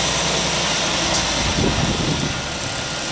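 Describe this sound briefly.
John Deere 7930 tractor's six-cylinder diesel and the grain truck's engine running steadily under load as the tractor pulls the stuck truck out of the mud on a chain.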